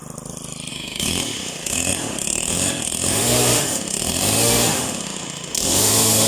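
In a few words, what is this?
string trimmer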